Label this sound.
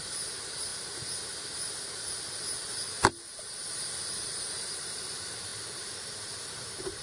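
insects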